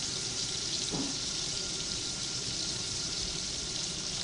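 T-bone steak searing in butter in a cast-iron skillet over high heat: a steady sizzle and bubbling of hot fat.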